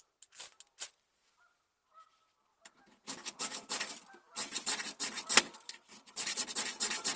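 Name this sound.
goose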